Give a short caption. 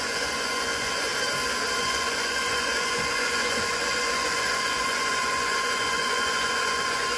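Electric stand mixer starting up.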